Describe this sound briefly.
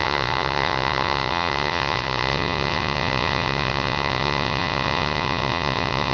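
Large John Deere tractor's diesel engine idling steadily.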